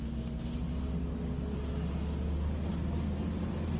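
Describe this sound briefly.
Kubota SVL65-2 compact track loader's diesel engine running at working speed with its rotary brush mower cutting grass: a steady low drone that grows gradually louder as the machine comes closer.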